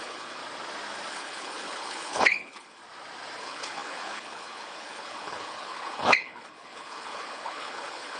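A car rolling slowly over a PVC compression-coupling water filter on concrete, with steady vehicle and outdoor noise throughout. Two sharp cracks about four seconds apart come as the tyre presses on the hard plastic cylinder.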